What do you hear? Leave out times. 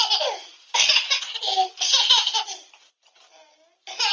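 Toddler laughing hysterically in several fits of giggles separated by short pauses.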